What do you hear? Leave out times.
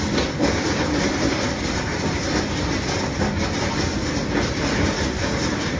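Heavy hail pelting a swimming pool and the patio around it: a dense, steady roar of impacts and splashing.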